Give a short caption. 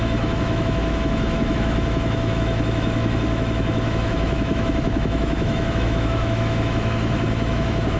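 Bell UH-1 Huey helicopter in cruise flight, heard from inside the cockpit: steady loud rotor and turbine noise, a deep rumble under several steady whining tones.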